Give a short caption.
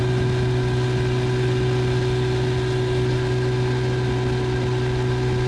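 Outboard motor of a small aluminum boat running steadily underway.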